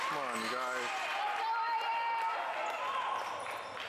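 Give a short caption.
Basketball being dribbled on a hardwood gym floor, with sneakers squeaking as players cut and stop, and voices from players and spectators, echoing in the large gym.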